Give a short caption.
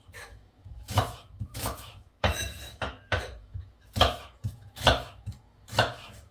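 Kitchen knife slicing shallots and red bell pepper on a wooden cutting board.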